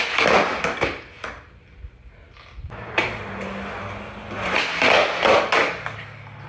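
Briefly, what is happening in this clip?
Skateboard tricks on concrete: the wheels rolling, sharp pops of the tail, and the deck clacking and slapping down on landings, in several separate bursts. These are kickflips and pop shove-its, with the garage giving the hits a small-room ring.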